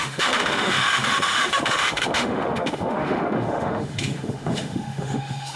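Large excavator's diesel engine running with a steady hum, and a loud rushing hiss for about two seconds near the start as the machine works against the marble block.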